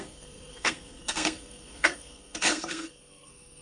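Metal spoon scraping and knocking against the inside of a clay cooking pot while stirring chopped vegetables and grated coconut: about five short scrapes, then a pause near the end.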